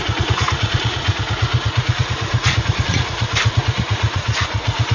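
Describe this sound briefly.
Motorcycle engine idling with a steady, fast, even putter.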